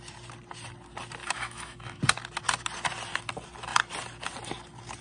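Folded paper being handled and pushed together, with irregular crinkling, rustling and small scraping clicks as paper flaps are worked to close a paper box; the flaps resist because they have not been creased.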